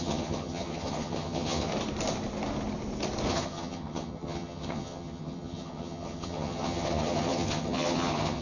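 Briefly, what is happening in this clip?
Brown-eared bulbul pecking at an apple: a run of irregular sharp clicks and taps from its bill tearing the fruit, coming in clusters, over a faint steady hum.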